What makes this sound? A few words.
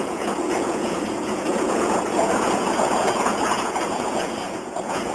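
train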